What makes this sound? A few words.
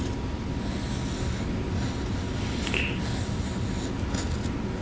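pencil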